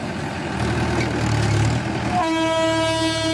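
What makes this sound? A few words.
train horn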